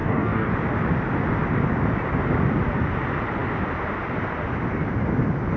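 Steady rushing noise of wind on the microphone, with small waves washing at the water's edge.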